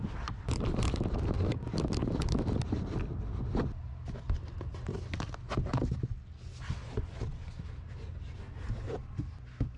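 Clicking, rattling and scraping as screws are backed out of RV window trim with a number 2 square driver bit. It is busiest in the first few seconds, then thins to a few sharp clicks.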